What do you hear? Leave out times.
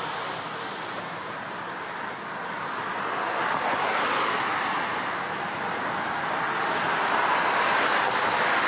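City street traffic with trams running on street track.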